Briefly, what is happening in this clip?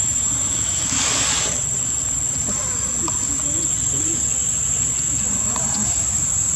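Insects droning in one steady, high-pitched tone.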